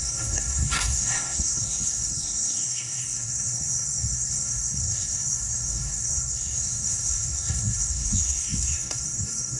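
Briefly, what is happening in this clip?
Steady high-pitched insect chorus, with a few light taps.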